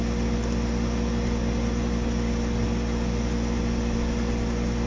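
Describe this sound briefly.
Steady electrical mains hum: a low buzz with a few higher overtones, holding an even level with nothing else standing out.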